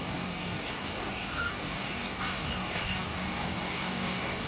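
Steady outdoor background noise with a low hum, and a few short, faint high chirps scattered through it.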